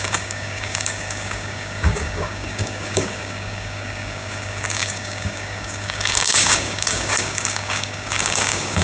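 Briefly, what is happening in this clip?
Foam-bead slime squished and kneaded by hand: scattered crunchy crackling and popping from the foam beads.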